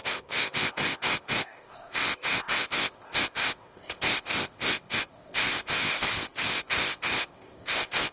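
Aerosol spray-paint can spraying a steel clamp in a rapid series of short hissing bursts, with a few longer bursts near the end.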